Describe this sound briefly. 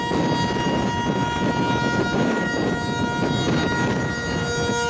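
Sentry 15V2T dual-tone outdoor warning siren sounding a steady note, with a heavy rumble of wind on the microphone underneath.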